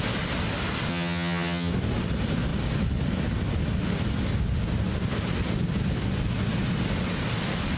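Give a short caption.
Heavy rain pouring steadily, with thunder rumbling.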